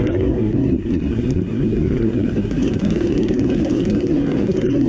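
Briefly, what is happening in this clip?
9 hp racing kart engine running hard under load, heard from on board the kart as a loud, steady drone. The sound eases briefly a few times as the kart slows for corners.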